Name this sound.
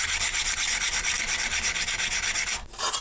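card scraper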